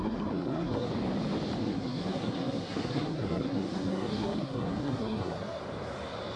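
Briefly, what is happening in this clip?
Boeing 777-300ER's GE90 turbofan engines running at taxi power as the airliner taxis past.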